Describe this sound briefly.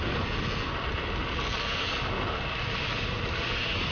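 Wind rumbling on an action camera's microphone, with a rushing hiss that rises and falls.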